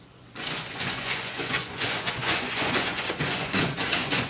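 Dense, rapid clatter of cardboard jigsaw puzzle pieces being handled and fitted, starting about half a second in.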